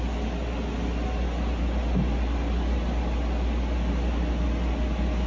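Steady running noise heard inside the car of a driverless, rubber-tyred airport people mover travelling through its tunnel: a low rumble with an even hiss above it. A single short knock comes a little over one and a half seconds in.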